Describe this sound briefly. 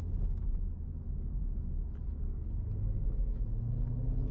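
2020 Jeep Grand Cherokee SRT's 6.4-litre HEMI V8 heard from inside the cabin while driving in town.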